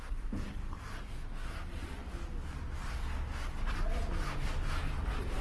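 Felt whiteboard eraser rubbed back and forth across a whiteboard, wiping off marker writing in quick, repeated strokes, a few a second.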